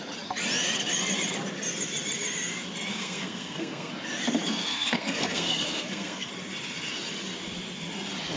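Radio-controlled monster trucks' electric motors and gearboxes whining at full throttle, the pitch rising and falling as the drivers work the throttle and steer, with tyre noise on concrete.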